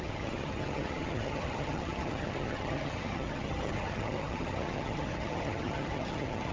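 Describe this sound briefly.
JR 719 series 5000 electric multiple unit in motion, heard from inside the car: a steady rumble of wheels and running gear on the rails.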